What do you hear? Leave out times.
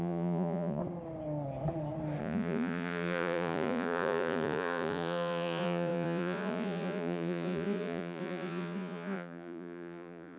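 A 2015 World Rally Car's 1.6-litre turbocharged four-cylinder engine at stage pace. The engine note climbs hard, drops in steps at each gear change, and dips and rises again as the car brakes for bends and powers out of them.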